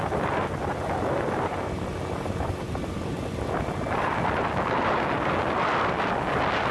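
Wind buffeting the microphone of a moving scooter, over the ride noise of the scooter itself. The wind rush grows louder and hissier about halfway through.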